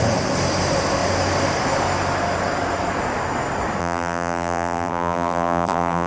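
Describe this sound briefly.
Electric multiple-unit trains on the main line. Early on a train runs with a steady hum that slowly fades.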